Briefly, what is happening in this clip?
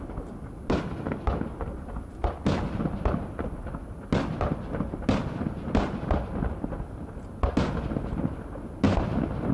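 Aerial fireworks bursting.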